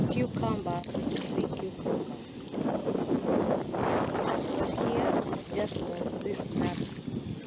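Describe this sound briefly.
Sea water surging and washing over the shore at low tide, with wind on the microphone.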